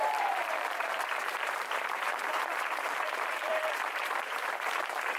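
A large crowd applauding with steady hand-clapping, a cheer trailing off just at the start.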